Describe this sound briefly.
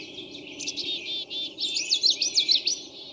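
Baltimore oriole singing short, clear whistled phrases.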